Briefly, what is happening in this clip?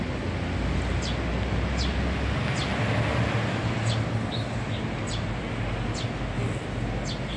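Sparrows chirping.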